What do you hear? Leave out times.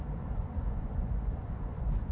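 Car cabin noise while driving: engine and tyre rumble running steadily.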